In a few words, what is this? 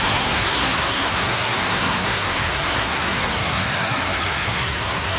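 creek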